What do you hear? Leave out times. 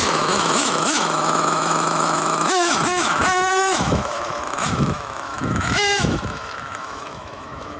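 Losi 8ight-T nitro truggy's small two-stroke glow engine revving up and down in repeated bursts of throttle as it is driven.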